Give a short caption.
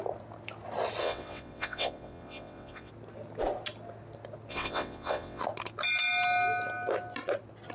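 Eating sounds: fingers squishing rice mixed with dal and saag on a plate, and chewing, in repeated short wet bursts and clicks.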